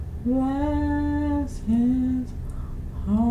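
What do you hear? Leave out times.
A woman singing solo and unaccompanied, slow phrases of long held notes without clear words.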